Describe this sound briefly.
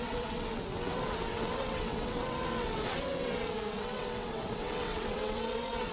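FPV miniquad's brushless motors and propellers whining, the pitch constantly rising and falling with the throttle, with steady airflow hiss.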